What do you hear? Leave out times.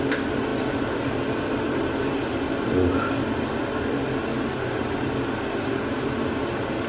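A steady mechanical whir, even in level throughout.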